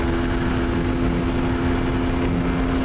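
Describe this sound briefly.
KTM Duke 200's single-cylinder engine under full-throttle acceleration, revving up and shifting up through the gears, each shift a short dip in pitch.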